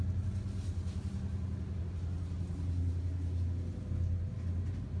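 Engines of a power yacht running steadily underway: a constant low drone heard from inside the galley.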